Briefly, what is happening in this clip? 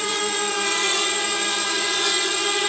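Mini racing quadcopter hovering.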